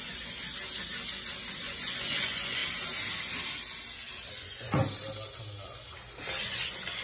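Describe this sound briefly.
Steam cleaner jetting steam through its wand onto greasy range-hood baffle filters to lift built-up grease sediment.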